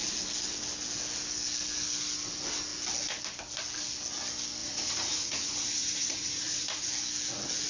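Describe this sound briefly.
Handheld degaussing ring (degausser coil) running near a CRT television: a steady electrical hum of several low tones under a sizzling hiss.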